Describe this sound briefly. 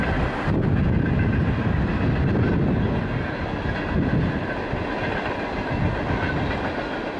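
Freight cars of a CSX freight train, autoracks, flatcars and tank cars, rolling past: steady steel wheel-on-rail rolling noise that keeps up throughout.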